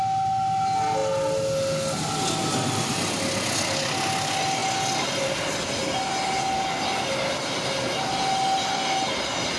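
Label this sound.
crossing alarm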